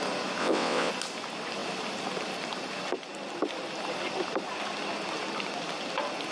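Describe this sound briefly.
Wet forest ambience: a steady hiss with scattered, irregular sharp clicks and taps.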